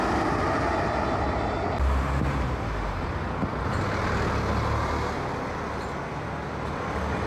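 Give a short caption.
Airliner engine noise from aircraft on low approach.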